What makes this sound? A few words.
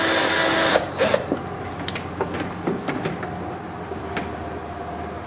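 drill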